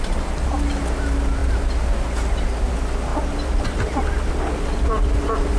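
Ducks quacking in short, scattered calls over a steady low rumble.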